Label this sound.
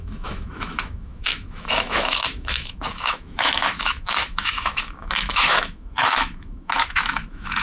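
woodworking tool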